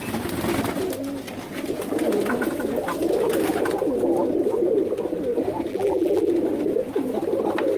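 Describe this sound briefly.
A loft full of domestic fancy pigeons, fantails among them, cooing continuously, many low warbling coos overlapping.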